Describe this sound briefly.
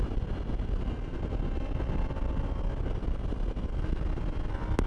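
Sport motorcycle's engine running at cruising speed under heavy wind rush on the microphone.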